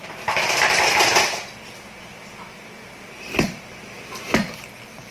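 Handling noise: a rustle about a second long, then two sharp clicks about a second apart.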